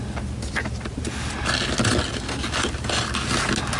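Hands handling and pressing a pleated paper rosette onto patterned paper: faint paper rustling with four short, sharp clicks.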